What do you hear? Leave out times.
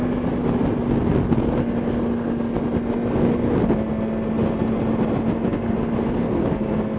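Motorcycle riding at motorway speed: a steady engine drone under loud wind and road rush.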